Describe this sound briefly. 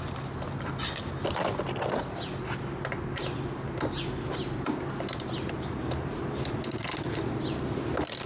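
Hand ratchet wrench clicking in short quick runs, with clinks of metal tools, as the bolts of a scooter's variator (CVT) cover are worked loose.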